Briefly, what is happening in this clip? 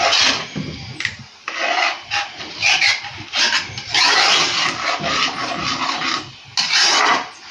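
A long-handled spoon scraping around the bottom and sides of a metal pot of thick oat porridge as it is stirred, in repeated uneven strokes with a few sharp knocks of the spoon against the pot.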